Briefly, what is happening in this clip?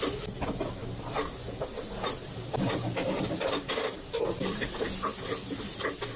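A spoon scraping and knocking against the inside of an aluminium pressure-cooker pot while vegetables and spices are stirred.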